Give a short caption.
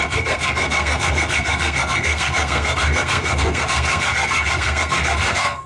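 Steel hand file scraping back and forth across a checkered steel face held in a bench vise.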